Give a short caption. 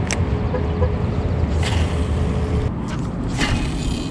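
Steady low wind rumble on the microphone, with a few sharp clicks spread through it.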